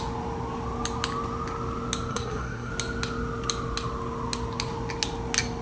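A faint distant siren wailing, its pitch slowly falling and rising again over about five seconds, with scattered light clicks and a steady hum underneath.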